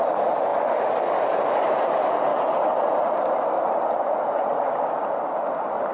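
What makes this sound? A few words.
car splashing water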